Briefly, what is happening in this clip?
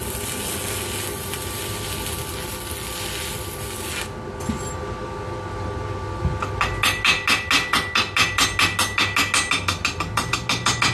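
Electric arc welding on steel square tubing.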